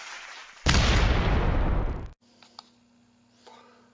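A loud explosion-like blast begins abruptly about a second in, lasts about a second and a half and cuts off suddenly. A faint steady hum follows.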